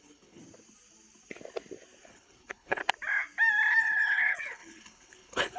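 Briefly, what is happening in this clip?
Chickens clucking softly as the flock gathers.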